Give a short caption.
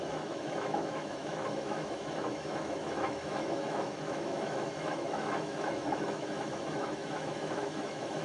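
Hotpoint FEW12 washing machine running with its drum turning on badly worn-out bearings: a steady, loud, rough rumbling.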